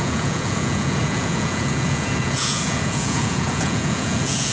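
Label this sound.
engine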